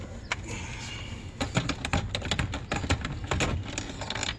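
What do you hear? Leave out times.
Scattered clicks, knocks and scrapes of a screwdriver and hands working on a 2005 Honda Civic's door: plastic trim and the metal lock rods inside the door shell.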